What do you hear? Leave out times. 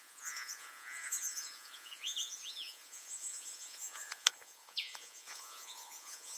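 Several small birds calling in the trees.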